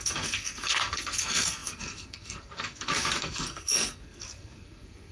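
A small clear plastic bag of furniture screws being handled: crinkling plastic with small metal parts clinking inside, in irregular bursts that stop about three and a half seconds in.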